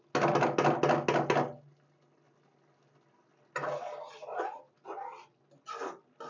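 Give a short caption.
Metal spoon stirring thick masala gravy in a metal kadai, scraping and slopping against the pan in quick repeated strokes.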